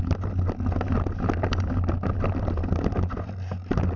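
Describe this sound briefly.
Mountain bike riding down a dirt singletrack, heard through a bike-mounted camera: a steady low rumble from wind and vibration on the microphone, with constant clatter and rattling from the trail.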